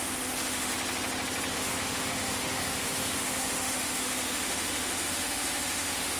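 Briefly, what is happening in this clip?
Band sawmill running with its blade cutting through a large hardwood log.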